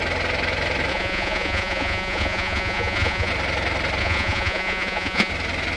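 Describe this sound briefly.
Fiat 65-90 tractor's diesel engine idling steadily, with a few short sharp knocks scattered through.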